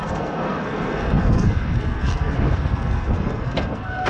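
Footsteps scuffing through grass and camera handling noise, then a pickup truck's door latch clicking open near the end.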